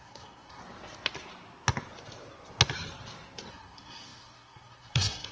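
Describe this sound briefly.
Basketball bouncing on a hard outdoor court: about eight sharp, irregularly spaced bounces rather than a steady dribble.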